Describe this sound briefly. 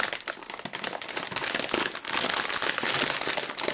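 Plastic crisp packet crinkling and crackling continuously as hands handle it and pull its sealed top open.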